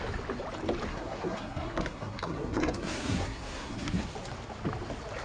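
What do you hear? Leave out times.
Wind buffeting the microphone over water sloshing around a small boat, with irregular knocks and splashes.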